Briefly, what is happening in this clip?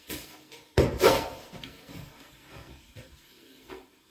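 Vanity cabinet doors being opened and handled: sharp knocks and clicks.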